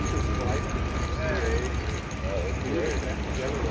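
Indistinct voices of people talking at a distance, too faint for the words to be made out, over a steady low rumble.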